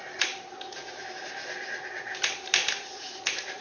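Thick wax crayon rubbing on paper, a few faint scratchy strokes about half a second in and again in the last second and a half, over a low steady room hum.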